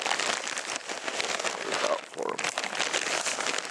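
Hamster food being scattered by hand onto dry gravel and brush: a continuous crackling rustle of pellets and the food bag, dipping briefly about two seconds in.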